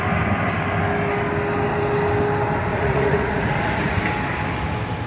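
Steady low rumble and hiss of a car idling, heard from inside the cabin.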